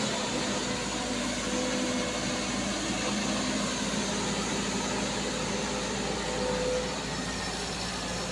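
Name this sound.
excavator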